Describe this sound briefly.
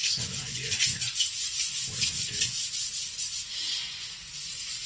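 Stick of charcoal scratching across drawing paper in quick, repeated back-and-forth strokes as a large area is shaded dark.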